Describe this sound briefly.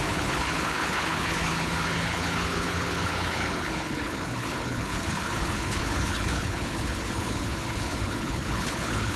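Engine of a non-air-conditioned city bus heard from inside the cabin while the bus drives through traffic. The engine note rises and falls several times as the bus speeds up and slows, over a steady rush of road noise.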